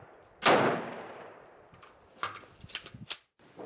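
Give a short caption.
Smith & Wesson M&P15T AR-15 rifle in .223/5.56 with a stock A2 birdcage flash hider firing single semi-automatic shots.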